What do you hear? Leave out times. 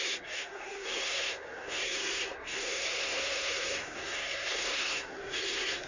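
Electric drive motors of a 1/14-scale RC Volvo EC160E excavator whirring as the boom, arm and bucket move, their pitch rising and falling with the stick inputs. The sound stops and restarts abruptly many times.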